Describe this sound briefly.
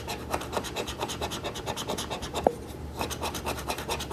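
A metal coin scratching the latex coating off a paper lottery scratch-off ticket in quick, rapid strokes, in several runs broken by short pauses.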